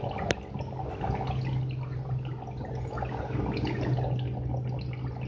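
Water bubbling and dripping in aerated aquarium tanks, many small irregular drips and bubble pops over a low steady hum. A single sharp click about half a second in.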